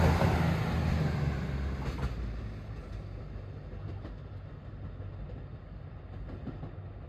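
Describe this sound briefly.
KiHa 85 series diesel limited express train running past and pulling away down the line.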